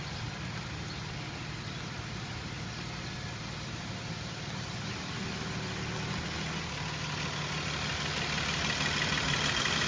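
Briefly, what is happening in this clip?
Tractor engines running as tractors pass along the road.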